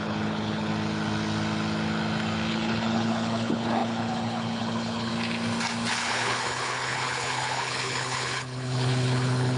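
Portable fire pump's engine held at a steady high speed during a firesport attack. A broad hiss rises over it for a few seconds past the middle, and the engine grows louder near the end.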